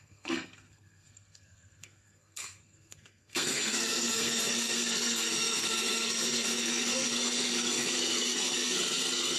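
Electric mixer grinder starts about three seconds in and runs steadily with a high whine, grinding soaked sesame seeds into tahini paste. A few light knocks come before it as the jar is handled.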